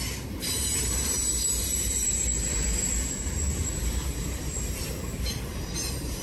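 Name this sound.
freight train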